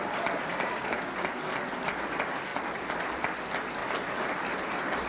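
Large crowd applauding steadily, a dense wash of many hands clapping.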